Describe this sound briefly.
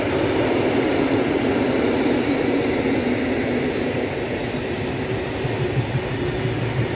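Long freight train of open coal wagons rolling past behind a class 131 electric locomotive: a steady, loud rumble of steel wheels on rail that rises and falls gently as the wagons go by.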